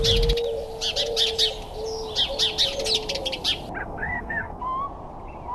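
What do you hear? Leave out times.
Several birds calling.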